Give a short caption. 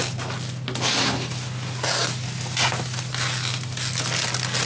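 Blue protective plastic film being peeled off a 1/8-inch clear plexiglass panel, crinkling and tearing in irregular bursts as it pulls away from the surface and crumples.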